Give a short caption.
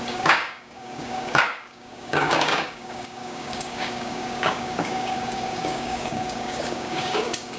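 A kitchen knife and apple slices knocking and clinking against plates and a tiled countertop as an apple is cut and the slices are set out: about half a dozen separate knocks, with a steady hum underneath.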